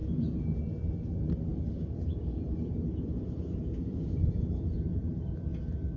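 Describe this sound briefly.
Steady low outdoor rumble, with a few faint clicks and some brief, faint high thin tones over it.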